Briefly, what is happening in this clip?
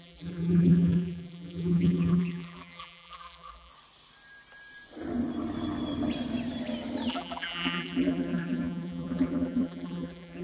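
Animal sounds outdoors.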